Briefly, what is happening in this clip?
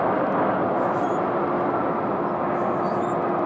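Steady jet-engine noise of airliners on the ground, a Delta Boeing 757-300 rolling along the runway after landing.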